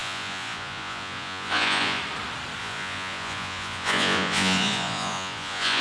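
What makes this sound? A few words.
inline skates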